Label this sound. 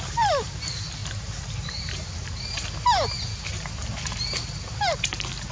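animal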